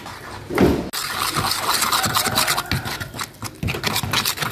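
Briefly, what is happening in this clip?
Kitchen cooking sounds: a fork clinking and scraping in a bowl while flour and egg are mixed into dough, with scattered taps and knocks.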